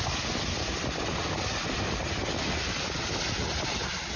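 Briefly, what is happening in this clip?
Jet ski engine running under load to drive a flyboard, with the rush of the water jets spraying from the rider's boots, and heavy wind buffeting on the microphone.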